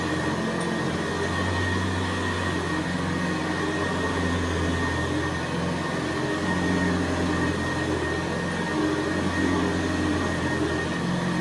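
Hoover Senior U4002 upright vacuum cleaner running steadily while being pushed back and forth over carpet: a constant motor hum with a steady high whine.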